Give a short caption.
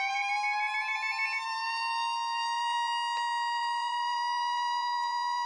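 NOAA Weather Radio warning alarm.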